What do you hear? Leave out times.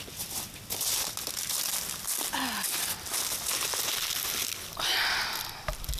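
Footsteps crunching and rustling over the woodland floor as a person walks up, an irregular string of crackles.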